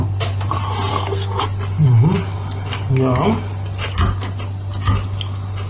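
A person chewing a mouthful of fresh salad (lettuce and cucumber), with a short hummed 'mm' about one and a half seconds in and two sharp clicks near the end.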